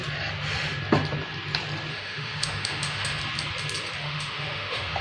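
Cooking water draining from boiled rice through a perforated metal strainer, with a knock about a second in and a string of small ticks and drips through the middle.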